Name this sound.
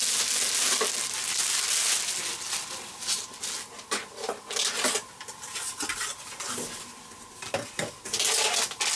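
plastic bag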